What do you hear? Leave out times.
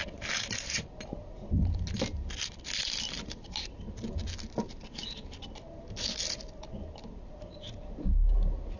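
Hands crumbling hard-boiled egg and eggshell into a ceramic dish: scattered small crackles and crunches of breaking shell.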